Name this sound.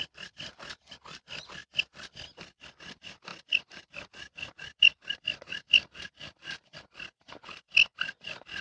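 bow drill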